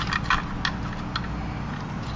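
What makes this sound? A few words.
screws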